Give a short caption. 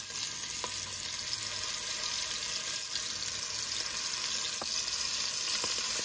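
Seasoned beef short ribs sizzling in hot canola oil in an enamelled Dutch oven as they are laid in with metal tongs; a steady sizzle that starts as the first rib goes in and grows a little as more are added, with a few faint clicks.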